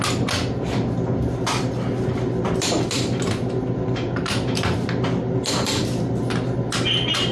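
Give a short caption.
Socket ratchet wrench clicking in short quick bursts as it is swung back and forth on cylinder-head bolts, checking that each is tight.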